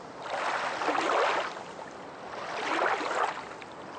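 Rushing water, like waves washing in, rising and falling in two swells.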